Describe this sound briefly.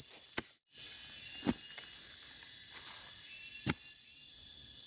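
Steady, high-pitched drone of a jungle insect chorus, with a few sharp knocks.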